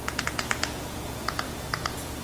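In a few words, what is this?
remote control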